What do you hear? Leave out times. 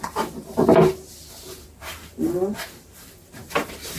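A long thin wooden rolling pin (oklava) rolling and knocking on a wooden board as a sheet of baklava dough is wrapped around it and rolled out. It comes in irregular bouts of thuds and rubbing.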